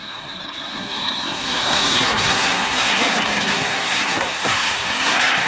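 Passenger train with white-and-red coaches running through the station at speed. A thin high whine grows louder as the train comes in and dips in pitch about two seconds in, then the loud steady rush of the coaches going past.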